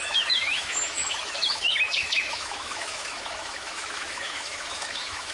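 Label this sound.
bird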